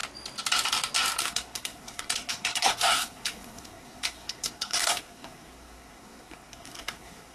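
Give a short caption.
Small hard parts and tools clicking and rattling in short, irregular bursts of quick clicks, with quiet gaps between, while a Dyson SV10 cordless vacuum is being taken apart by hand.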